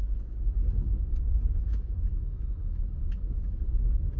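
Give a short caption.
Car driving at steady speed.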